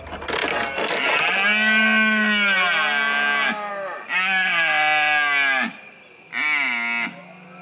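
Red deer in the rut: a few sharp clacks of antlers near the start, then three long bellowing calls, each falling in pitch at its end, the last one shorter.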